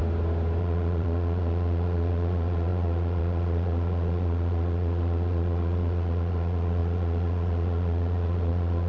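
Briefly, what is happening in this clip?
Cessna 172's piston engine and propeller droning steadily in flight, heard inside the cabin: a constant low hum with steady higher tones above it, not changing in pitch or level.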